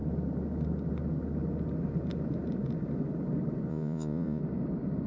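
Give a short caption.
Muffled, steady low rumble of a boat's engine and propeller heard underwater while the boat pulls on a set anchor under rising thrust.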